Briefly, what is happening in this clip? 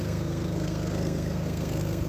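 Small engine of a wooden motorboat running steadily under way.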